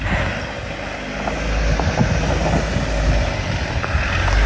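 A vehicle engine running as a low rumble that grows louder through the second half.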